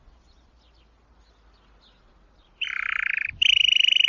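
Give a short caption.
Domestic canary singing.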